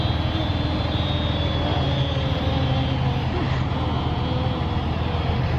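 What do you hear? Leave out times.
Motor vehicle engine running, a steady low rumble with a hum that slowly falls in pitch.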